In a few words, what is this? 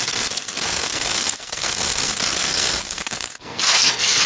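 sanding block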